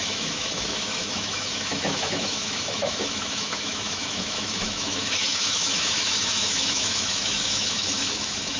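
Sauce and vegetables sizzling in a wok, with a light knock or two. About halfway through the sizzle turns louder and brighter as a spatula starts stirring the stir-fry.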